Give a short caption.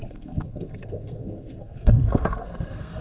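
Scuba diver's regulator breathing underwater.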